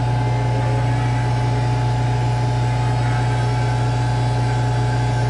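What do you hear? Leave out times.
A steady, unchanging low mechanical hum, like a small electric motor running, with a few faint steady higher tones.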